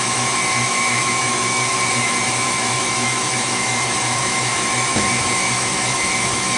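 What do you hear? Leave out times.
Electric stand mixer running steadily at high speed, its whisk beating eggs and sugar in a stainless steel bowl, with a steady high whine.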